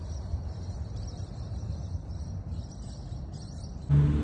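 Steady high chirring of insects with a low rumble underneath. About four seconds in, a louder steady low hum cuts in.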